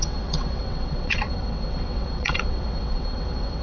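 Clicks from a computer keyboard and mouse: a couple of faint ones, then two louder clicks about a second apart, over a steady low electrical hum.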